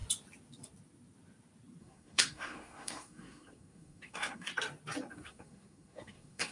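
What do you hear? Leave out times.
Scattered knocks, clicks and rustling of objects and packaging being handled and moved about, irregular, with a few sharper knocks.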